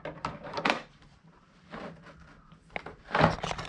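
Hard plastic rear fender and tail section of a Honda CRF450RL being handled and pushed into place: a series of short clacks and knocks, with a longer, louder scrape a little over three seconds in.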